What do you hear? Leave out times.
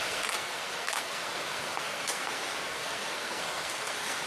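Still-camera shutter clicks, about eight single shots spaced irregularly, some in quick pairs, over a steady background hiss.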